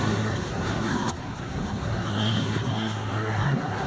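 Steady low rumble of road traffic with a vehicle engine hum, dropping a little in level about a second in.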